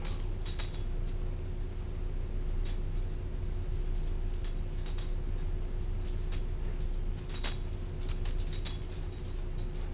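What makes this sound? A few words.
dog tags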